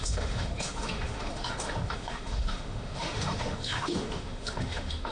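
Hands sloshing and rubbing chunks of raw mutton in a stainless steel bowl of water, washing the meat, with irregular splashes and drips; one louder splash comes near the end.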